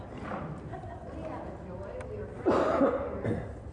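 A congregation member speaking faintly, off-microphone, then about three seconds in two short, loud coughs close to the microphone.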